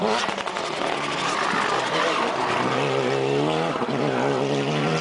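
Race car engine accelerating out of a tight corner, its pitch rising steadily as it pulls through the gear.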